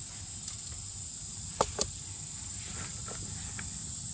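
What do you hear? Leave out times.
Steady high-pitched insect drone, with a few sharp clinks of metal tongs and a wire fish-grilling basket.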